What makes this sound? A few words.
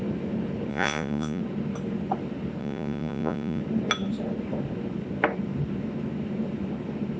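spoon and bowl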